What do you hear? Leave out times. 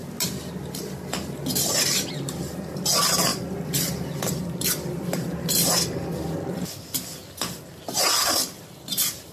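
A steel spatula scraping and stirring coarse-ground moong dal around a heavy iron kadhai in repeated uneven strokes, as the dal roasts slowly in ghee over a medium wood fire.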